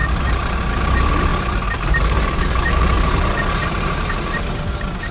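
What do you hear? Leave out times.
A bus engine running with road rumble, heard from inside the cabin of the moving bus.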